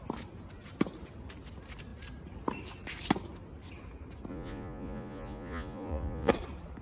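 Tennis rally on a hard court: sharp pops of the racket strings striking the ball and the ball bouncing, a few seconds apart at first and then closer together, the loudest about six and a half seconds in.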